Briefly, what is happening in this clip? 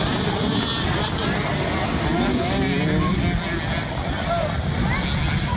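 A pack of small youth motocross bikes running and revving as they race around a dirt track.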